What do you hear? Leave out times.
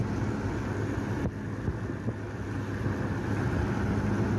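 Running car heard from inside the cabin.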